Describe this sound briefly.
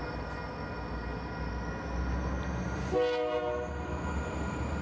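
Diesel freight locomotive horn.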